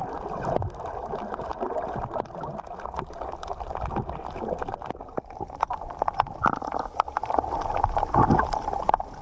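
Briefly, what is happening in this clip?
Underwater ambience heard through a GoPro's microphone beneath the surface: a steady muffled rush and slosh of water with a low rumble and a constant scatter of small clicks.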